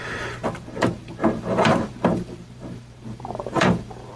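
A few sharp clicks and light knocks of handling, about five over four seconds, the loudest two near the middle and near the end.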